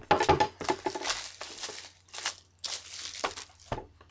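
Plastic shrink-wrap being torn and pulled off a cardboard box of trading cards, crinkling in irregular bursts, loudest about half a second in.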